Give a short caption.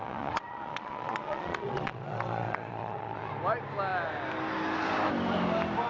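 Bomber-class stock car engine running as the car laps the track, heard under steady voices and chatter from spectators.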